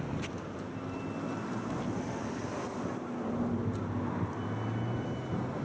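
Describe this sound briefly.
Road traffic passing: a steady rushing noise with a low engine hum, growing slightly louder.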